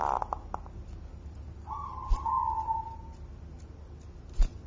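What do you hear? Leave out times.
Caged zebra dove (perkutut) cooing: three phrases of its soft, fluting coo.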